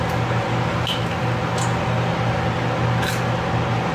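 Eggs being cracked into a steel mixing bowl: faint taps and wet squishing of shell and egg, with a sharper tap near the end, over a steady low hum.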